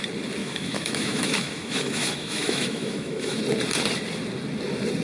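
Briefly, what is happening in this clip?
Dry leaf litter, needles and twigs rustling and crackling as hands scrape and clear the forest floor, with a few sharp twig snaps.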